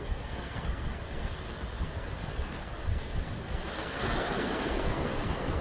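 Small sea waves washing against the rocky shore, with wind buffeting the microphone in gusts; a louder wash of water comes about four seconds in.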